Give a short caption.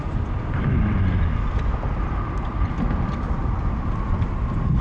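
Bicycle rolling through a reverberant concrete parking garage.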